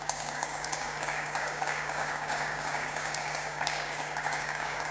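Applause from the members of the chamber: many people clapping at a fairly steady level.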